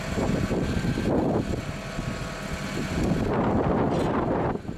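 Tow truck's engine running, a steady low rumble, with wind gusting on the microphone.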